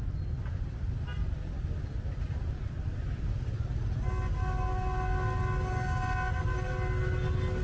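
Steady low rumble of road traffic, with a vehicle horn sounding one long, steady note from about halfway through.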